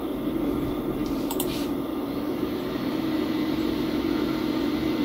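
Steady low room hum of running equipment, with a couple of light clicks about one and a half seconds in.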